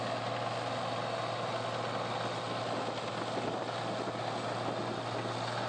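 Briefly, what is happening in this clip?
International crawler dozer's engine running steadily under load as it pushes earth with its blade.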